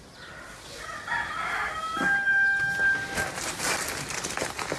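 A rooster crowing, the call rising through a few short notes and ending in one long held note. Scattered clicks and rustling follow.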